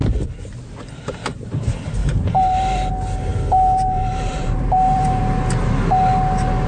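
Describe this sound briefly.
Inside a car: a low rumble with a few clicks.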